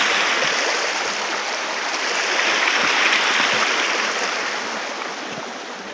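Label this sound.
stream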